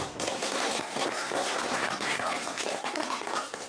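Audience clapping, starting suddenly and dying away near the end.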